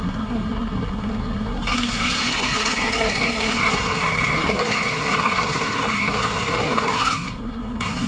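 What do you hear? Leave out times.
Central Machinery 16-inch variable-speed scroll saw running.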